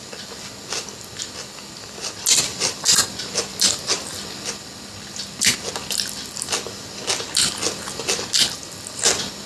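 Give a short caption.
Close-up eating sounds of chicken biryani being eaten by hand.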